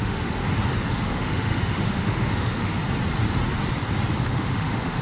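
Steady, loud rush of the Huka Falls: the Waikato River's fast water pouring over the falls.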